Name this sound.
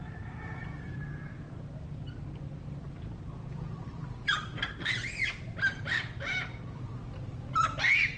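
monkey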